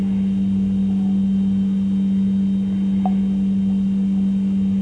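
A steady low hum: one unchanging tone with faint higher overtones.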